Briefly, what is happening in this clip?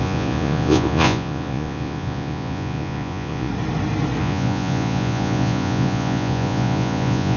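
Beef pieces boiling hard in a nonstick pan: a steady low rumble of bubbling, with a few sharp clicks of a wooden spatula against the pan.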